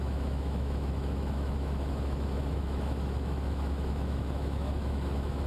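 Cabin noise of a Cessna Aerobat in flight: its single piston engine and propeller running steadily, a deep even hum with a broad rushing hiss over it.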